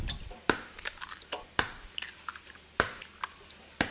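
Eggs being cracked one after another against a stainless steel mixing bowl and opened into it: a dull low thump at the start, then four sharp taps about a second apart.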